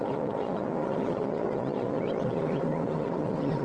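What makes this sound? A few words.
jet engine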